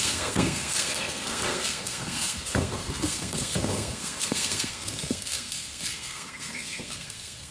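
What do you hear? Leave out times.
Sloth bear foraging in dry leaf litter: irregular rustling and crackling with scattered knocks.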